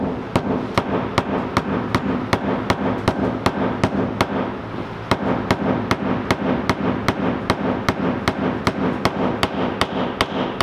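A hammer tapping on a socket used as a drift, gently driving a bearing into an MG overdrive planet gear. The light strikes come in a steady rhythm of about two to three a second, with a short pause about four and a half seconds in.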